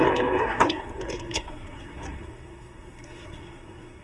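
The tail of the preceding sound dies away over the first second. A few faint, scattered clicks follow, then low room tone close to silence.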